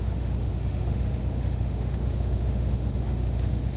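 Fishing boat's engine running steadily at idle, a constant low hum.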